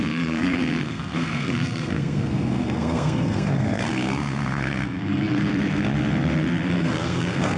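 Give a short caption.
Motocross bike engines racing, revving up and down in pitch.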